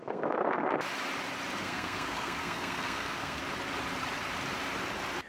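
Wind buffeting the microphone on a moving pontoon boat, then, about half a second in, a steady rushing of wind and water with a faint low hum, which drops away shortly before the end.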